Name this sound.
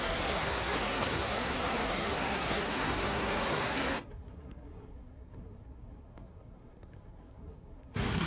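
wind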